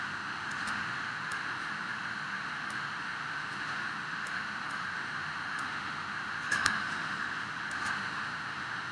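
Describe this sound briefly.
Low, steady background hiss of room tone and microphone noise.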